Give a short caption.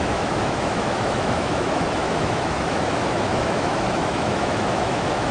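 Mountain stream rushing and splashing over boulders in small cascades, a steady, unbroken sound of running water.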